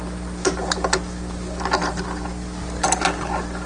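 Small plastic Micromaster Transformers toy figure handled and set down on a tabletop: a few light plastic clicks and taps, the sharpest at the very start and a short cluster about three seconds in.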